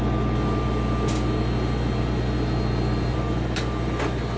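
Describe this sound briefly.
Steady hum of the space station's cabin ventilation fans and equipment, several fixed tones over a low rumble.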